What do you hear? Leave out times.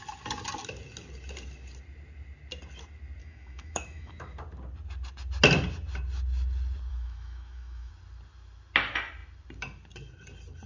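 A kitchen utensil stirring, scraping and clinking against a stainless steel saucepan while mixing the custard cream ingredients.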